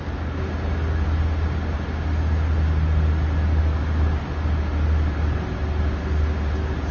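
Steady low rumble with a faint constant hum, swelling and easing slightly but never stopping.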